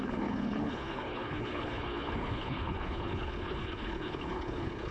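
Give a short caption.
A 2023 KTM 300 XC two-stroke dirt bike engine being ridden along a trail, its revs rising and falling continually as the rider works the throttle.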